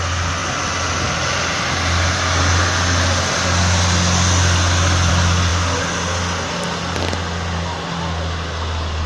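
Box truck's diesel engine running at a steady low idle, louder around the middle, with a few faint clicks in the second half.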